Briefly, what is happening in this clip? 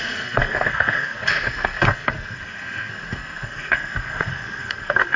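Inline hockey play heard from the bench: scattered sharp clacks and knocks of sticks, puck, skates and boards.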